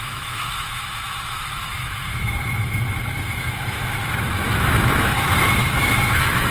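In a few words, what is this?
wind noise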